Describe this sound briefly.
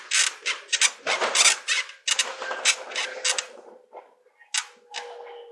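Electric commuter train slowing into a station.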